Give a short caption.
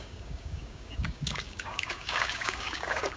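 Dog wading into shallow pond water, with irregular splashing and sloshing.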